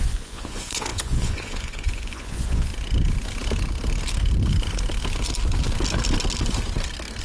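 Mountain bike riding down a rocky trail: low tyre rumble over stones, with the bike's chain and parts rattling and clicking at irregular moments.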